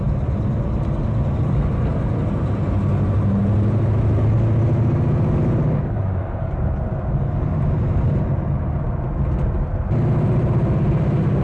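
Simca Chambord's flathead V8 pulling the car away down a street, heard from outside the body along with tyre and wind noise. The sound eases about five and a half seconds in and comes back up abruptly near the end.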